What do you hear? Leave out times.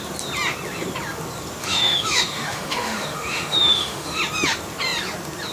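Small birds chirping faintly: many short, separate calls scattered throughout.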